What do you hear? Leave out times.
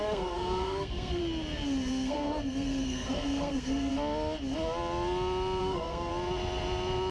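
Kawasaki ZX-10R 1000 cc inline-four motorcycle engine in a single-seat race prototype, driven hard: the revs climb and drop sharply over and over as it shifts gear, with steady wind and road noise heard from on board.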